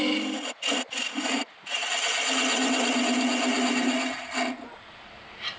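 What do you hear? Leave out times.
Wood lathe spinning a green wild cherry goblet while a turning tool cuts inside the thin-walled cup: a scraping cutting noise over a steady hum.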